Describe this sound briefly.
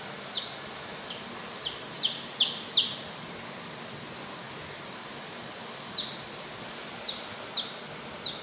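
Baby chick peeping: high, falling peeps come in quick runs.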